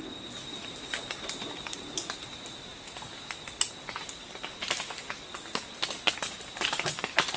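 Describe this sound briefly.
Short-eared brushtail possum giving its knocking, staccato coughs.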